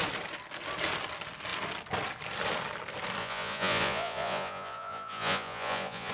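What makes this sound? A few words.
plastic bag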